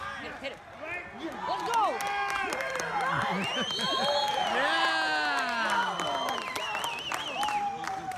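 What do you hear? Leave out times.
A sideline crowd of spectators and players shouting and cheering over one another, with some clapping.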